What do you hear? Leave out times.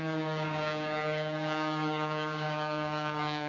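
Pitts aerobatic biplane's piston engine and propeller droning loud and steady through a low aerobatic pass.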